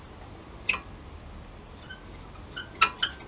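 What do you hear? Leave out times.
Steel brake-pad retaining clips and pads clicking and clinking against the caliper carrier as they are worked loose by hand.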